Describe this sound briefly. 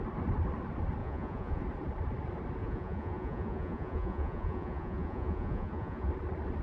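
A car driving at highway speed, heard from inside the cabin: a steady deep rumble of road and tyre noise with engine hum, unchanging throughout.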